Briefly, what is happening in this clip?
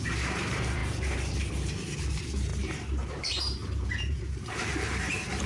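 Wet-sanding car body paint by hand with fine 2000-grit sandpaper: repeated back-and-forth rubbing strokes.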